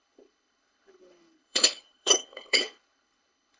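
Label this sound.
glass jar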